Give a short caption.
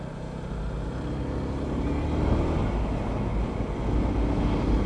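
Yamaha FZ25 single-cylinder motorcycle engine running under way as the bike speeds up.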